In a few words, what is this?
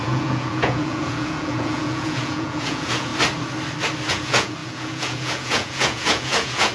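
bath broom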